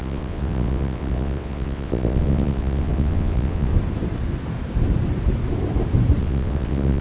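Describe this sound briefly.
Heavy monsoon rain falling steadily, with a low rumble underneath that wavers in level.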